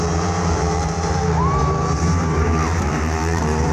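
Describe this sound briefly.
Motorcycle engines running hard as the motorbike-drawn chariots race past on the dirt track, a steady loud drone with shifting pitches.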